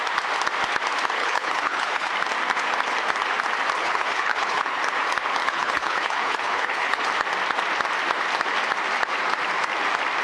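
Audience applause: many hands clapping together at a steady level.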